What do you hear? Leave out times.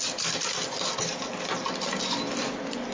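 Concrete weight discs and a thin sheet-metal mould ring being handled on a work table.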